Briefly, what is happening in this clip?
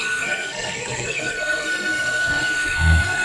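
Handheld craft heat tool running steadily, its fan blowing with a constant high motor whine, drying wet spray varnish on paper.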